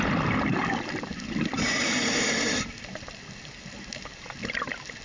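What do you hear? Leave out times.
Scuba diver's regulator breathing, heard underwater.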